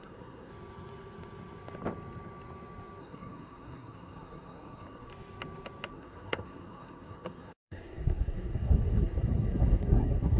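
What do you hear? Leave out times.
Scattered sharp clicks of metal parts and tools being handled around an engine's air intake hose and clamp, over a steady background hum.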